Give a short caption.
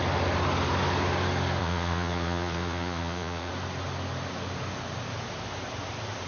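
Car driving along a road.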